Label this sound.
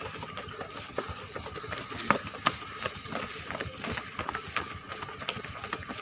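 footsteps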